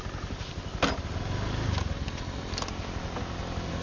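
Small automatic motorbike engine running as the bike is ridden, a steady low rumble growing a little louder. Three sharp clicks break through it, about a second in, near the three-second mark, and near the end.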